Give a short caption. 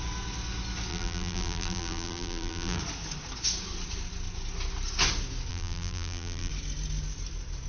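A 1996 Volvo natural-gas garbage truck with an Amrep Octo automated side loader runs while its arm lifts and dumps a cart.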